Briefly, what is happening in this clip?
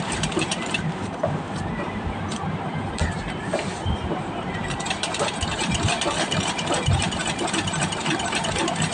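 Treadle sewing machine stitching free-motion embroidery, its needle running in a fast, steady clatter.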